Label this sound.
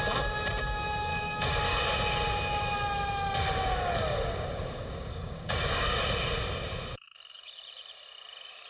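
film soundtrack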